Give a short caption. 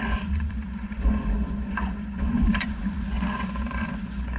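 Wind buffeting the microphone over water rushing along the hull of a D Zero sailing dinghy under way.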